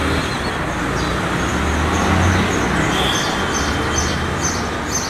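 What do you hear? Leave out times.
Outdoor street ambience.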